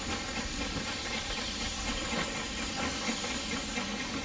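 Narrow-gauge steam tank locomotive working slowly with a short train, heard faintly as a steady low rumble with light steam hiss.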